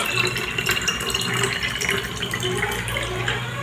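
Coloured water being poured in a thin stream from one plastic bottle into another, filling it.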